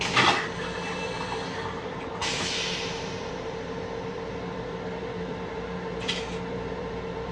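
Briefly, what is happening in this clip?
Steady hum of an M7 railcar carrying through its restroom, with short water hisses and a brief clatter from the stainless-steel toilet as it flushes.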